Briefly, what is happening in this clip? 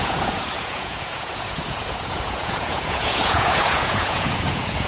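Small waves breaking and washing up onto a sandy beach.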